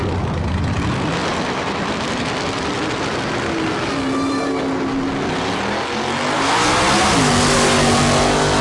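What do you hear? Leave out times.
Ford drag-racing pickup trucks at full throttle on a drag strip, their V8 engines running at high revs.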